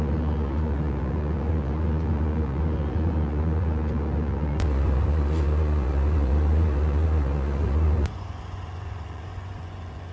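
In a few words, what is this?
vehicle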